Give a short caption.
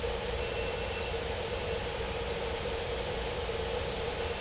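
Steady background hiss with a constant low hum, like a computer fan or room noise, and a few faint ticks scattered through it.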